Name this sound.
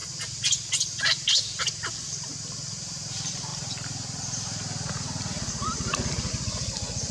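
monkey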